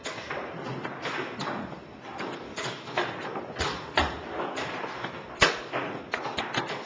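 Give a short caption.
Chess pieces being set down and moved on a board in quick play: a string of sharp, irregular knocks and taps.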